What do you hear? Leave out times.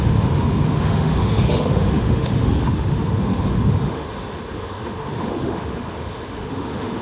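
Wind rushing over the microphone with the road noise of a vehicle riding along a wet road.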